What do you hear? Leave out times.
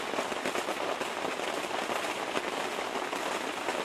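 Steady rain falling on lake water and a wooden deck: an even hiss with scattered sharper drip ticks.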